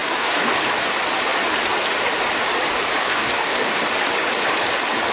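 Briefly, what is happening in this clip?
Rushing water of a shallow, rocky trout stream running over riffles.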